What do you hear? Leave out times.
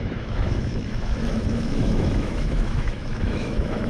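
Mountain bike rolling fast down a rough, rocky dirt trail: a steady rumble of tyres and wind on a GoPro's microphone, broken by many small knocks and rattles from the bike over rocks and roots.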